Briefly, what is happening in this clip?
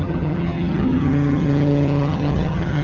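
GT3 race cars passing one after another at racing speed, their engine notes rising and falling as they rev through the gears and brake.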